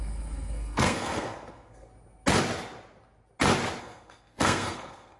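Shotgun firing five rounds of ZALA IPSC Line 9-pellet buckshot in quick succession, about one shot a second. Each shot is a sharp crack that dies away in about half a second to a second.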